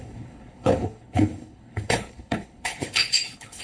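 Hard plastic lids of a measuring cup clicking and knocking together in a series of sharp strikes, bunching up toward the end, as the small lid is pressed down onto the big lid and pops up, pushed off by the air trapped inside.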